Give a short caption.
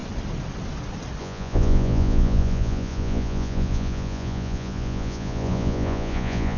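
Heavy rain falling steadily, with thunder rumbling several times.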